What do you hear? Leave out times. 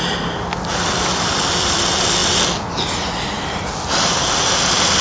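A person blowing hard onto a smouldering cramp ball fungus (Daldinia concentrica) held in the fingers, feeding it oxygen to bring a caught spark up to a glowing ember. There are three long, breathy blows, with short pauses between them to draw breath.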